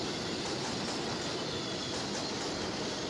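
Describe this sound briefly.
R188 subway train on the elevated 7 line pulling into the station.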